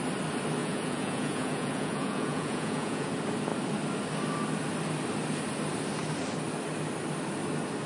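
Steady, even roar of foundry machinery, with a faint low hum and no distinct knocks or clanks.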